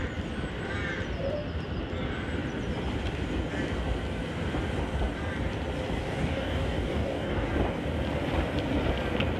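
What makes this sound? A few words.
crow, tram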